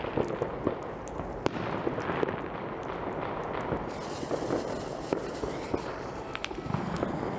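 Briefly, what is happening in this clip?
Fireworks crackling and popping continuously all around while a reloadable firework mortar is lit.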